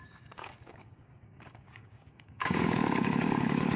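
Freshly assembled two-stroke chainsaw being pull-started: the starter cord rattles at the start, and about two and a half seconds in the engine catches and runs steadily.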